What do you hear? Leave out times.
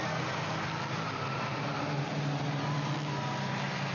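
A pack of front-wheel-drive compact race cars running at speed, several engine notes overlapping and rising and falling as the cars accelerate and lift through the turns, with tyre squeal and road noise under them.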